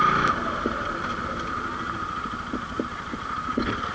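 Bajaj Pulsar 220's single-cylinder engine running at low revs as the motorcycle rolls slowly over a rough, muddy dirt track, with a few short knocks scattered through it.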